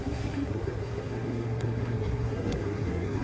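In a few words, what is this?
lift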